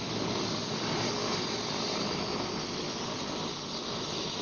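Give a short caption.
Police helicopter running on the ground: steady engine and rotor noise with a strong low rumble.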